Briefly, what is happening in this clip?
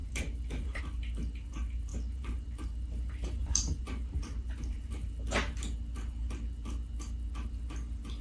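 Cat lapping water from a running bathtub faucet: a quick, steady run of faint wet clicks.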